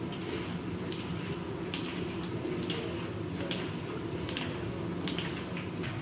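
Potatoes deep-frying in oil in a kazan: a steady sizzle, with sharp ticks about once a second as a metal skimmer stirs them.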